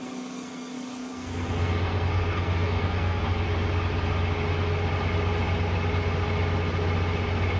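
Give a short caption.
A fishing boat's engine running steadily with a deep, even hum.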